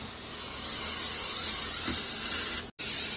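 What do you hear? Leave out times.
Toilet being cleaned: scattered taps and clicks from a shaker can of Comet powder cleanser.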